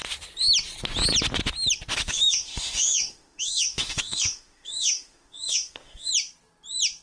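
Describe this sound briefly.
Newly hatched cheonggye (green-egg chicken) chick peeping.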